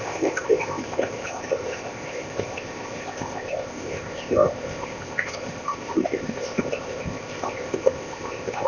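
River water flowing: a steady faint rush with many small, irregular plinks and splashes scattered through it.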